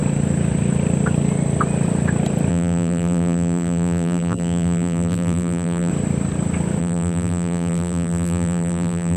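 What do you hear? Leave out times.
A few knocks and splashes and a short rattle of quick ticks.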